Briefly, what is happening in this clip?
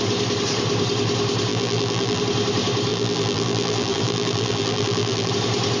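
An engine running steadily at a constant speed, a continuous drone that neither rises nor falls.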